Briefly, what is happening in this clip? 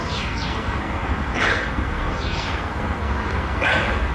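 A man breathing out hard in time with seated dumbbell raises.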